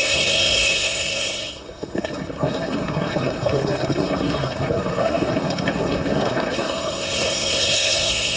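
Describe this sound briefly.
A scuba diver breathing through a regulator underwater.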